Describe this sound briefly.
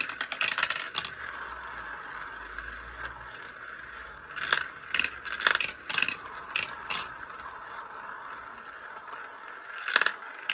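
Glass cat's-eye marbles rolling round the clear plastic funnel bowls of a marble run toy: a steady rolling whir, with frequent clicks as the marbles knock together and drop through the tubes.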